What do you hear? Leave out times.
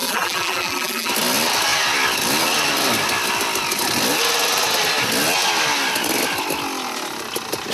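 Enduro dirt bike engines revving in short rising and falling bursts, the throttle blipped again and again as the bikes are worked over a section of stacked tyres.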